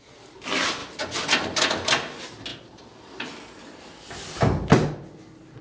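Clattering and scraping as parts are handled in the trunk, then the 1967 Camaro's trunk lid is shut with a loud double thump about five seconds in as it latches.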